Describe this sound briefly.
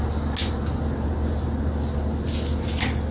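Small clicks and light rustling of plastic parts and wires being handled inside the opened housing of a corded electric drill as it is reassembled.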